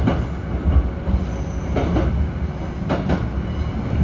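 Kintetsu 6400 series electric train running, heard from inside the carriage: a steady low rumble, with the wheels clacking over the track in quick pairs about three times.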